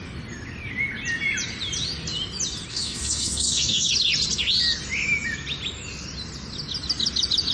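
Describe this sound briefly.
Small songbirds singing.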